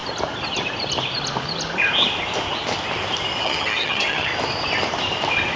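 Birds calling: many short, high chirps and whistles, including a quick run of rising chirps and one falling whistle, over a faint even background hiss.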